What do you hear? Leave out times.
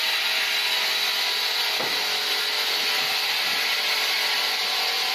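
Horizontal band sawmill blade cutting lengthwise through a large squared log: a steady, high-pitched sawing hiss.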